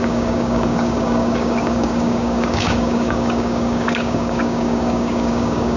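Eating sounds: a few short, crisp bites and chews, the loudest a quick double crunch about three seconds in, over a steady low hum.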